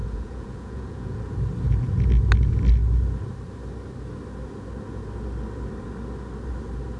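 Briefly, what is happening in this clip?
Renault Clio RS 200 heard from inside the cabin at speed on a wet track: a steady low rumble of engine and road that swells louder several times.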